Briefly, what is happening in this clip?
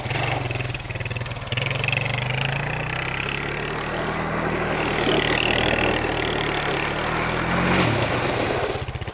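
Suzuki LT-Z400 quad's single-cylinder four-stroke engine revving up and down as it is ridden around on loose dirt.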